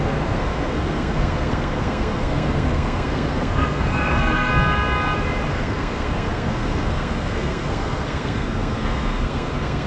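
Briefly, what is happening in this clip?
Steady rush of city street traffic heard from high above.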